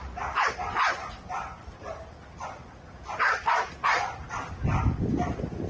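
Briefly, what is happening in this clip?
Dog barking in runs of short, sharp barks.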